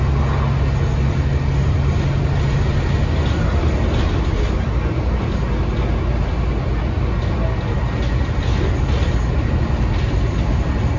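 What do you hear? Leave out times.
Volvo B7TL double-decker bus under way, heard from the upper deck: its Volvo D7C diesel engine runs steadily under road and body noise, with a faint whine from the ZF Ecomat gearbox.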